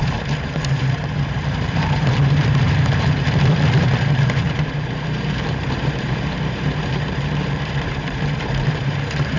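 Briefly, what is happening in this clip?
Racing kart engines at full race speed, heard onboard with other karts close ahead. The engine note rises and falls as the karts lift off and accelerate through the corners.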